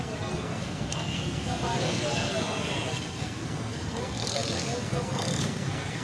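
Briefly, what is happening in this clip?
Busy street ambience: people talking in the background over steady traffic noise.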